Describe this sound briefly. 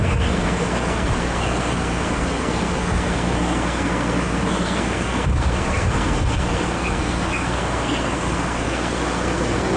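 Outdoor ambience with a steady low hum and faint, short, high chirps scattered through the first two-thirds.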